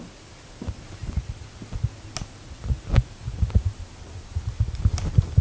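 Soft, irregular low thumps and a few clicks of a handheld camera being moved and handled as it is brought up close to a sleeper, growing busier toward the end.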